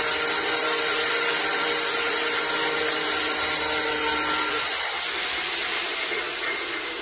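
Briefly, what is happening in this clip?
A power tool running in two long spells, each switching on sharply.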